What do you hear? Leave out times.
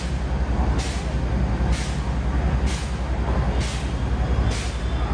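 Fire truck's diesel engine running steadily with a deep rumble, powering the aerial ladder and water spray.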